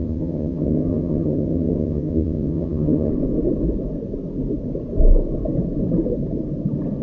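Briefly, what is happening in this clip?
Muffled low rumble of water picked up by an underwater camera's microphone beneath lake ice, with a few louder swells.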